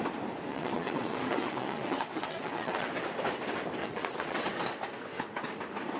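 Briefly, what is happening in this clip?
Two State Railway of Thailand passenger trains running side by side on parallel tracks, heard from an open coach window: steady rolling noise with steel wheels clattering over rail joints.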